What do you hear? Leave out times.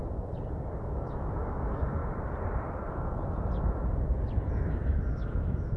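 Japan Airlines Boeing 767-300 twin jet engines roaring as the airliner flies low overhead.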